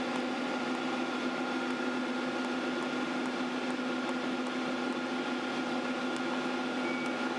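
Steady hum of running machinery with a constant low tone and a fainter high whine, with a few faint clicks of keypad buttons being pressed.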